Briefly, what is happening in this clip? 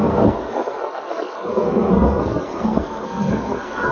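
Bell 412 helicopter's twin turboshaft engines running up on the ground: a high turbine whine climbs steadily in pitch.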